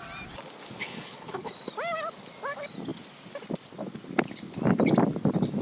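Several short, wavering bleats from goats, with birds chirping high above them. From about four seconds in, footsteps crunch on gravel.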